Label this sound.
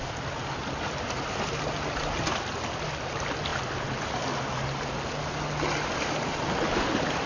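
waves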